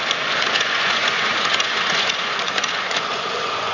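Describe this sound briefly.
Model trains running under DCC sound: diesel engine sound played through the locomotives' loudspeakers, mixed with the clicking of wheels over rail joints and pointwork, growing gradually louder as a freight train of covered steel-coil wagons passes close by.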